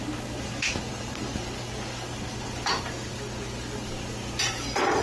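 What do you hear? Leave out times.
Cookware clanking: four sharp knocks of a utensil against a pot.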